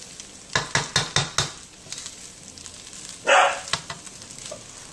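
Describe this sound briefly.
Wooden spatula scraping and knocking against a steel wok while fried rice is stir-fried.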